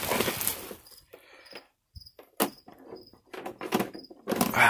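Bubble wrap crinkling and rustling as it is pulled off a boxed fan, with short clicks and handling knocks in between. It is dense at first, then comes in separate bursts, and the loudest burst is near the end.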